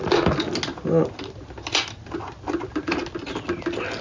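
Plastic parts of a protein skimmer being pressed and fitted together by hand: sharp clicks and small ticks, the loudest two coming just after the start and about two seconds in.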